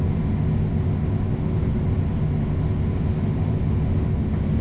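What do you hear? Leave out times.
Heavy diesel harvest machinery running steadily: a low engine drone with a constant hum over it.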